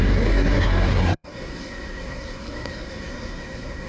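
Steady low rumble of street traffic that cuts off abruptly about one and a half seconds in. Quieter steady background noise follows, with a few faint high chirps.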